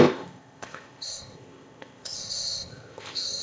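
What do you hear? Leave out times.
Knocks and clatter of kitchen handling with a few short beeps.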